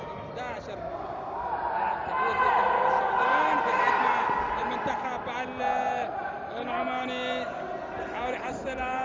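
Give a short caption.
Futsal in play on an indoor court: the ball is kicked and bounces on the hard floor, and players and spectators call out in an echoing sports hall.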